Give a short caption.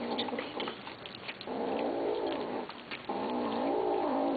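Kittens growling at each other while eating from a shared bowl.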